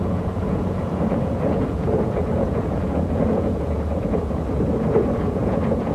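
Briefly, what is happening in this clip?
A steady low rumble with a hiss over it.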